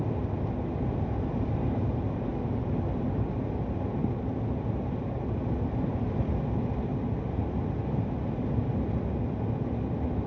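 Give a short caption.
Truck engine and tyre noise heard from inside the cab while cruising on the highway: a steady, even drone.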